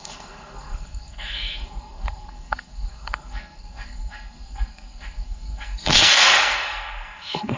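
A single gunshot from a hunting gun about six seconds in: a sharp crack with a tail that dies away over about half a second. Before it there are faint, scattered ticks. A couple of soft knocks come near the end.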